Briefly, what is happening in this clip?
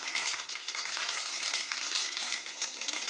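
Soya chunks and freshly added curry leaves deep-frying in hot oil in a kadai, sizzling steadily with fine crackling throughout. The chunks are already fried through.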